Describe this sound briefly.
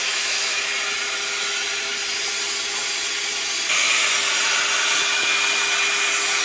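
Shop vac running steadily, its hose sucking up powdery dust and debris from the tops of lead-acid batteries.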